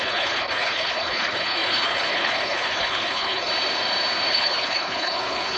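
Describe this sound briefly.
Jet engines of a Boeing 747-400 freighter slowing down on the runway after landing.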